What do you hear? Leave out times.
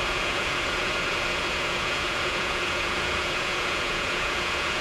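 Steady hiss of background room tone with a faint, constant low hum underneath; no distinct sound events.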